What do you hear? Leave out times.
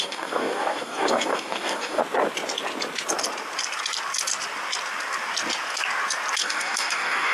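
Bicycle in motion.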